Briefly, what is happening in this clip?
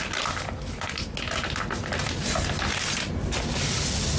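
Crinkling and crackling of a paper-and-plastic powder packet being handled and torn open.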